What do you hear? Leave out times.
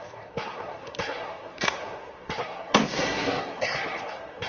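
Shotgun fired about a dozen times in quick strings at steel targets.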